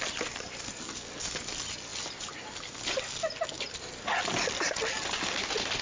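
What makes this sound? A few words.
dog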